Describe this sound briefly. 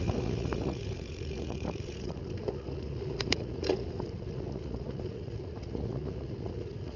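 Bicycle rolling along a dirt trail, picked up by a handlebar-mounted camera.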